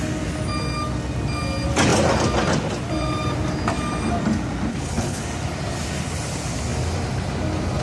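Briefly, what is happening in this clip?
Heavy diesel machinery running with a low steady rumble.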